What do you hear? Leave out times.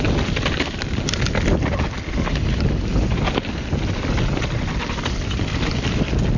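Wind buffeting the action camera's microphone as a Specialized Enduro Expert 29 mountain bike rolls fast down a leaf-covered dirt trail, with scattered sharp clicks and rattles from the bike over bumps.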